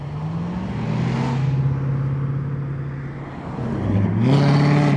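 Cars driving off past the microphone: a Mustang convertible's engine pulls away in the first second or two, its pitch rising. About four seconds in a C5 Corvette's V8 passes close under acceleration, the loudest sound, dropping away sharply just before the end.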